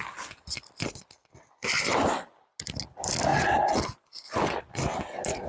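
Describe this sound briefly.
Fabric hammock tarp rustling and crinkling in irregular bursts as it is pulled and draped over a ridgeline.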